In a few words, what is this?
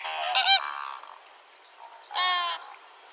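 tiger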